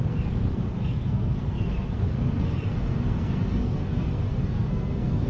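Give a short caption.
Ride noise from a Honda Forza 250 scooter moving slowly through city traffic.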